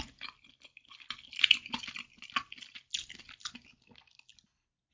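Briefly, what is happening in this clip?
Close-miked chewing of a mouthful of malatang: wet, crackly mouth sounds in three spells separated by short silent pauses.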